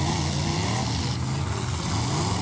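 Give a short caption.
Several derby trucks' engines revving up and down over one another, loud and continuous.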